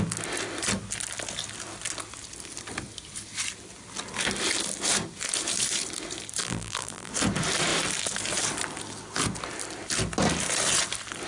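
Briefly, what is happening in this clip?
Hands kneading, squeezing and pulling apart a large mass of glossy slime: clusters of sticky crackles, pops and tearing sounds, with a couple of short pauses.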